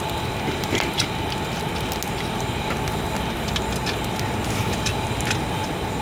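A few sharp clicks and ticks over a steady low background noise. The loudest click comes about half a second in, a smaller one follows right after it, and another comes a little over one and a half seconds in.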